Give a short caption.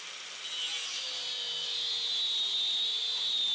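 Bosch 800-watt angle grinder with a 1 mm steel slitting disc cutting into the Barronium composite-armoured bar of a Litelok X1 Moto D-lock: a continuous loud grinding whose motor pitch drops as the disc bites.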